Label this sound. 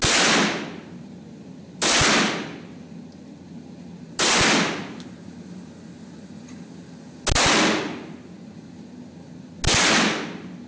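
carbine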